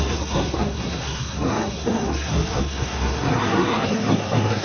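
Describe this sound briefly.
Handheld butane blowtorch burning with a steady rushing hiss as its flame singes the skin of a plucked goose.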